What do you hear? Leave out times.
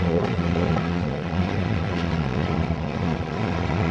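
Passenger train running along the line, its wheel and rail noise heard through an open carriage window.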